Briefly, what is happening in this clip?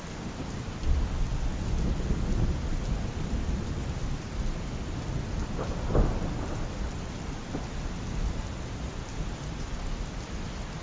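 Steady rain with rolls of thunder.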